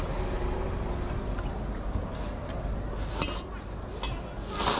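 Bicycle rolling over brick paving with a steady low rumble and a few sharp clicks. Near the end a plastic-wrapped bundle rustles loudly as it is tossed into a plastic wheelie bin.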